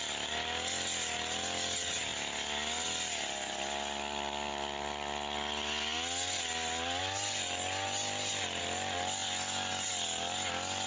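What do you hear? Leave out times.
Backpack brush cutter's small petrol engine running at high revs while cutting tall grass, its pitch wavering up and down with the throttle.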